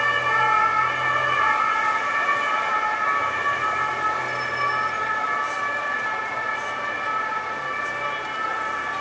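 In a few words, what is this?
siren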